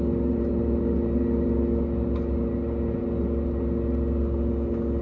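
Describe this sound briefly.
Cabin noise of a KTX high-speed train in motion: a steady low rumble under a steady hum, with a couple of faint clicks.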